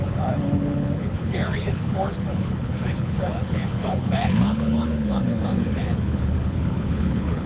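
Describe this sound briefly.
Drag-racing cars revving and accelerating hard, engine pitch climbing and falling over and over as different cars run.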